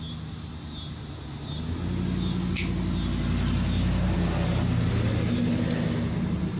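A motor vehicle's engine running nearby: a low rumble that grows louder about one and a half seconds in. A single sharp click comes about two and a half seconds in.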